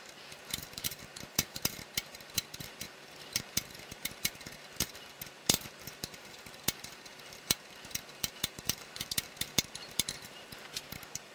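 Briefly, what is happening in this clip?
Irregular light metallic clicks and taps of a combination wrench on the brake hydraulic line fitting of a BMW R90/6's front brake as the two lines are threaded together and tightened. A few sharper clicks stand out among them.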